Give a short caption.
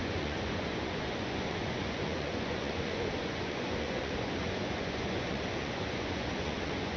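A small river waterfall rushing steadily through a narrow rock chute: continuous loud whitewater noise, unchanging throughout.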